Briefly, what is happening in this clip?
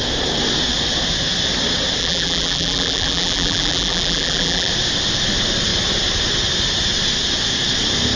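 Dense chorus of insects droning steadily at a high pitch.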